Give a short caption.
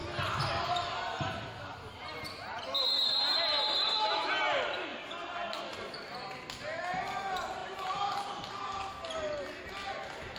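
Basketball game sound in a gym.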